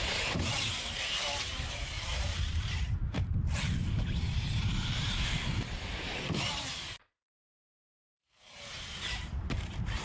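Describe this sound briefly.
Arrma Kraton 8S RC monster truck driven flat out on dirt: its brushless motor whine rises and falls with the throttle over heavy wind rumble on the microphone.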